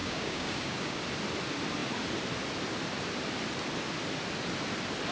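Steady rush of river water pouring over a weir, the river running high with about 2.5 feet of fresh water.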